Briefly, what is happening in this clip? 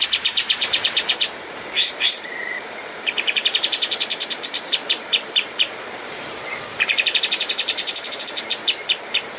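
Olive-winged bulbul (kapas tembak) singing in rapid-fire staccato runs of short, sharp notes.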